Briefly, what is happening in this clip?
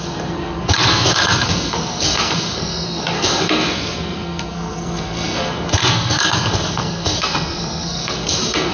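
Cup foil-sealing machine running.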